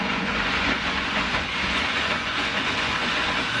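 Bestek 1000 W countertop jug blender running steadily at speed, its motor and blades churning a thick frozen-fruit smoothie. The user senses a clump in the jug that the blades are not catching.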